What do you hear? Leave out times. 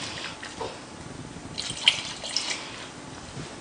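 Wooden spoon stirring and scraping through onions and flour in a stainless steel saucepan as milk is added a little at a time to build a cream sauce.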